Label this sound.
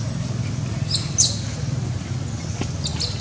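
birds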